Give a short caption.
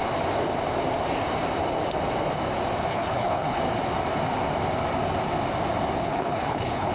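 Steady running noise of a Shanghai Metro Line 9 AC09 train, heard inside the passenger car: an even rumble and rush of wheels on rail.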